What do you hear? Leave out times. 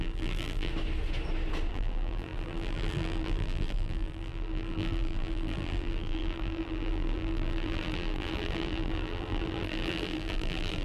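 Running noise of a moving passenger train heard from inside the car, with a freight train of intermodal container cars passing close on the next track: steady rumble with wheels clicking over rail joints and a steady hum underneath.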